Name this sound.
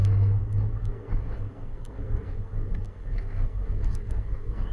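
rumble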